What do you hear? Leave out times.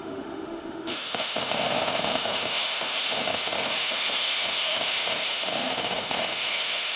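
Luch Profi CUT-50 air plasma cutter, turned up to its maximum 50 amps, cutting through 12 mm steel.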